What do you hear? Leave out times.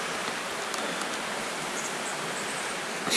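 Steady, even background hiss.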